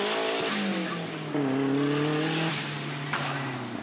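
Off-road competition vehicle's engine revving in surges, its pitch falling, jumping back up and holding, then dropping again.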